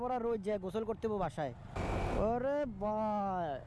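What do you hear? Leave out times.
A man's voice talking over the steady low rumble of a motorcycle being ridden in traffic: engine and wind noise.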